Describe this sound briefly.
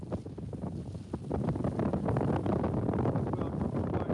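Strong gusting wind buffeting a phone microphone on the open deck of a power catamaran under way, with water rushing and splashing along the hull.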